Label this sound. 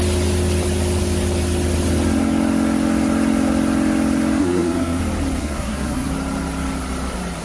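outboard motor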